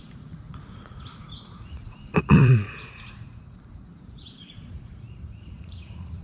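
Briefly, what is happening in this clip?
Fishing reel being cranked to retrieve line.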